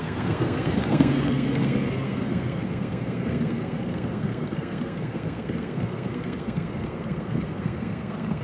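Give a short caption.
N-scale model freight train running past on table-top track.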